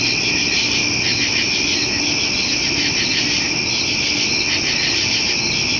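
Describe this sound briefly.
Crickets chirping in a steady night chorus: a continuous high trill with a fast pulsing running through it.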